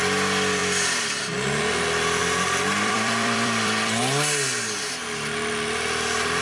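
Rock crawler buggy engine revving up and falling back again and again as the buggy works up a steep rock ledge, with a sharp blip of revs about four seconds in.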